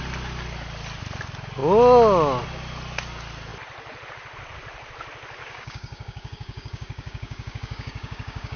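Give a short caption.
Motor scooter engine running as the scooter is ridden through shallow floodwater, with water splashing.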